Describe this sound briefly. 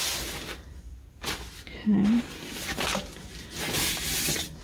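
Rolled diamond painting canvas in its plastic film being unrolled and handled: rustling and crinkling of plastic and canvas in several short bouts.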